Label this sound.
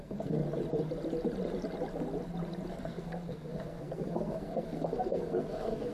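pouring water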